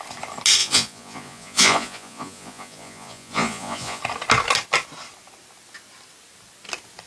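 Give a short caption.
Die-cutting handling sounds: plastic cutting plates and a die being stacked and a small hand-held die-cutting machine pressed over them, in two bursts of rustling with several sharp plastic clacks and one faint click afterwards.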